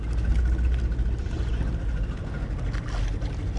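Low, steady rumble of wind and water lapping against a small outrigger fishing canoe at sea, with a few faint splashes or clicks in the second half.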